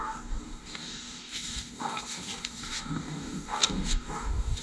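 Several short, faint animal calls at irregular intervals, with a low thump at the very start.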